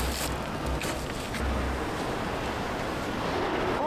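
Wind buffeting the microphone outdoors, rumbling in patches during the first two seconds, with a sharp knock at the very start and a lighter one about a second in.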